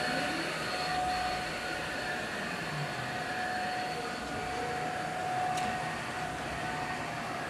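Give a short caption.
Haas Mini Mill CNC vertical machining center running under power: servo motors whine in tones that slide up and down as the axes move, over a steady machine hum.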